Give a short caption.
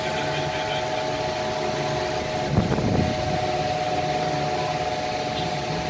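A steady mechanical room hum holding two even tones.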